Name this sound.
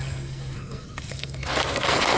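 rubble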